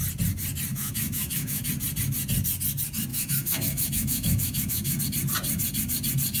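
Thiers Issard straight razor, its blade taped, scraped back and forth on an Atoma 400-grit diamond plate: a steady gritty rubbing. The honing is grinding down a high spot in the middle of the spine, left by an uneven factory grind.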